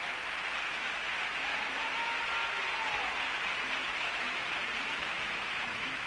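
Theatre audience applauding steadily, with a brief whistle about two seconds in.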